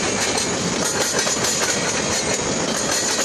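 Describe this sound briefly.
Norfolk Southern manifest freight train passing close by, its covered hoppers and tank cars rolling past in a steady loud rumble with a constant rapid clacking of wheels over the rail joints.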